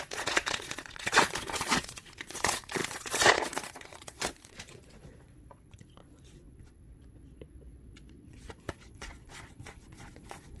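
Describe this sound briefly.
A foil trading-card pack crinkling and tearing open.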